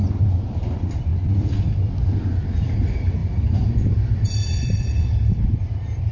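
An articulated tram passing close by, its wheels and motors giving a steady low rumble and hum on the rails. About two-thirds of the way through there is a brief high-pitched ring.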